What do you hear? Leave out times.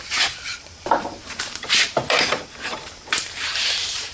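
Wood rasp scraping a cypress toy canoe hull, rhythmic back-and-forth strokes. A quick dense run of strokes comes first.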